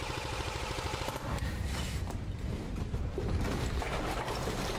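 Airsoft gun firing a rapid full-auto burst of about a second and a half, followed by rustling and clattering handling noise.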